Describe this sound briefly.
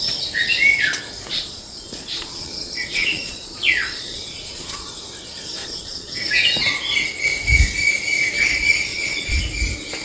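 Insects chirping steadily in a fast high pulse.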